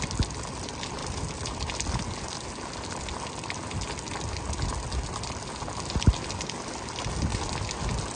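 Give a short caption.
Heavy rain falling steadily, with close drops ticking and a gushing run of water.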